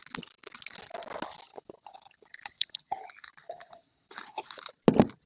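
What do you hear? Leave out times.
Close-miked mouth sounds of eating and drinking: chewing and sipping from a glass.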